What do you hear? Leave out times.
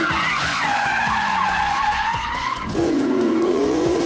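Rally car engine running hard and revving up and down.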